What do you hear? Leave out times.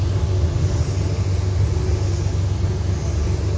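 Compressed-air hiss of a gravity-feed spray gun laying down paint, over the steady low rumble of a downdraft paint booth's airflow.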